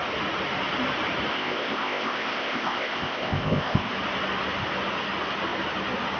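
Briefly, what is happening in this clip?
Heavy monsoon rain pouring onto a flooded railway platform, a steady loud hiss with floodwater running over the concrete.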